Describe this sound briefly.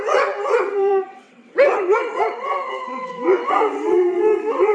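Huskies howling.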